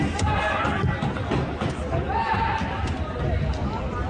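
Indistinct chatter of spectators' voices in a gym, with two sharp thumps about half a second and a second in.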